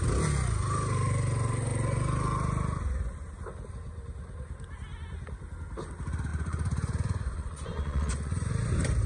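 Motorcycle engine revving up as the bike pulls away, running at lower revs as it rides and turns, then revving again near the end.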